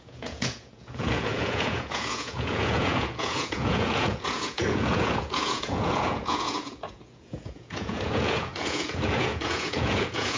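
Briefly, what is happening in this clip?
Pull-cord food chopper chopping onions: quick repeated pulls of the cord spin the blades inside the plastic bowl, a rapid whirring and rattling.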